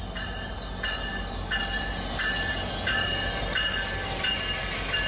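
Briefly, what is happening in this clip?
A GO Transit train pulling into the station, its diesel locomotive's engine rumble growing steadily louder as it approaches and passes.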